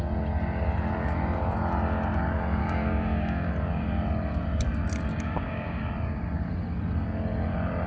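Powered paraglider (paramotor) flying overhead: its small engine and propeller make a steady droning hum.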